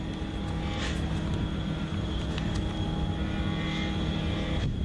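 A steady motor drone with a low, even hum and a thin high whine, with a brief knock about a second in; it cuts off shortly before the end.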